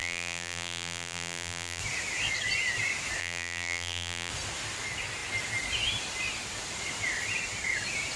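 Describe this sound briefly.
Small birds chirping in frequent short twittering phrases, over a faint steady background hiss.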